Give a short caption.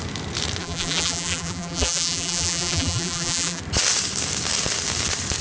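Matsusaka beef fillet sizzling and crackling in hot fat in a frying pan while its sides are seared.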